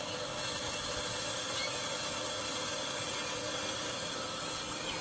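R-22 refrigerant hissing steadily as it flows through the service hoses into an evacuated recovery cylinder, drawn in by the cylinder's vacuum.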